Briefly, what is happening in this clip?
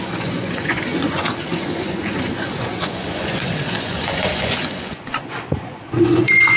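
Hot kahwa poured in a steady stream into a glass jug, the pitch rising as the jug fills. Before it, a soft hiss from the pot on the boil.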